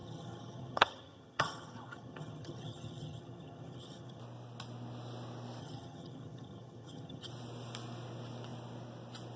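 Push broom's bristles sweeping dirt and hair across a hard hallway floor, a steady brushing. There are two sharp knocks about half a second in, half a second apart, over a steady low hum.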